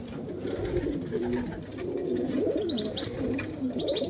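Pigeons cooing continuously in low, wavering calls. A small bird gives two quick groups of short high chirps, about two and a half and three and a half seconds in.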